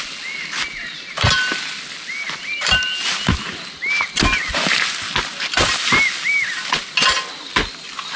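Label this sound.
hoe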